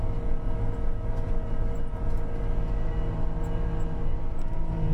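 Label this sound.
sprayer engine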